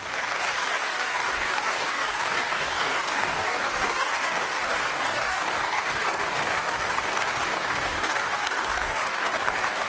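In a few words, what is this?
crowd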